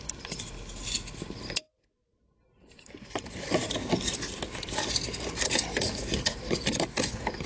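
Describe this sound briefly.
Hands handling a plastic multi-pin wiring connector, making small irregular clicks, taps and rattles.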